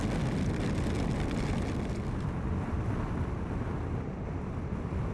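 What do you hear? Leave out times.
BMW G310GS motorcycle riding at road speed in rain: wind rushing over the microphone, with engine and tyres on a wet road.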